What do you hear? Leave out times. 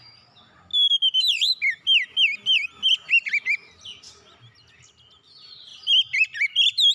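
Oriental magpie-robin (kacer) singing in repeated bursts of rapid, varied whistled notes.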